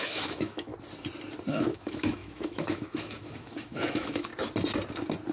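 Hands forcing a wheelbarrow tyre over the lip of its metal rim: rubber rubbing and scraping, with scattered light clinks and knocks of a metal tyre lever against the rim. A faint steady hum runs underneath.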